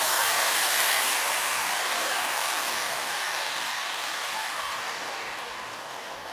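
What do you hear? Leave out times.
Lionel NW2 diesel model locomotive and its passenger cars running around an oval of track: the electric motor's whir and the wheels rumbling on the rails, swelling and fading as the train circles.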